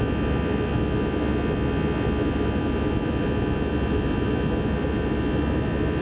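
Airbus A320 jet engines heard inside the cabin as the airliner climbs out just after takeoff: a steady, even rush of noise with several steady high tones on top.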